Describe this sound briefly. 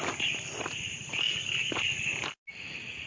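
Evening chorus of crickets and other insects trilling steadily, with frogs calling underneath and scattered small clicks.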